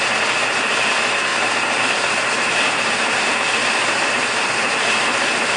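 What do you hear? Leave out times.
Hwacheon HL-460 engine lathe running under power, its half nuts engaged so the carriage is driven along the leadscrew: a steady mechanical whir of the headstock and feed gearing with a high whine through it.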